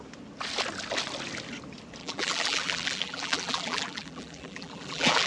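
A hooked fish thrashing and splashing at the water's surface beside a kayak, then being scooped into a landing net, with the loudest splashing about five seconds in.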